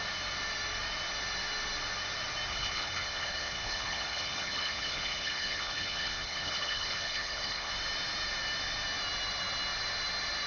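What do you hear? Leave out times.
Handheld hot-air tarpaulin welder running, its motor giving a steady high-pitched whine with many tones over a rush of noise.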